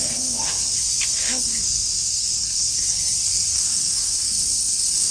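Cicadas droning in a steady, high-pitched hiss. A young child's voice trails off briefly near the start.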